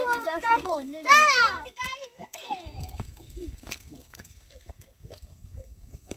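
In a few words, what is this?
voices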